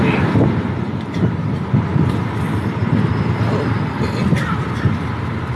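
Tour vehicle in motion: a steady low engine and road rumble with scattered small knocks and rattles.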